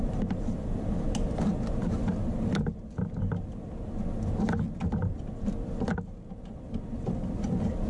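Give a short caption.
Steady low rumble with a constant hum, over which light metallic clicks and knocks come now and then as hand tools work on the starter's cable terminal under the hood.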